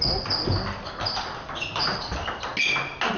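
Celluloid-type table tennis ball clicking off bats and the table in a quick run of sharp ticks with a short ringing ping, the hardest hit about two and a half seconds in. Balls also tick from neighbouring tables.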